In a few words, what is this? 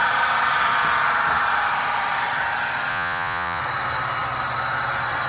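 model train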